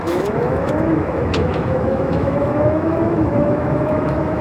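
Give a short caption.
Steady city street noise: the even rumble of traffic.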